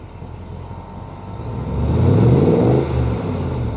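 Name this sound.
car engine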